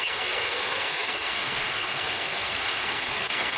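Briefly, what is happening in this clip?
Horizontal band sawmill running, with a steady mechanical hum and a faint whine.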